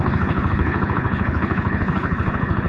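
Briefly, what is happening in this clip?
Scout T-12 mini tractor's single-cylinder diesel engine running steadily under load while driving a rear rotary tiller through the soil.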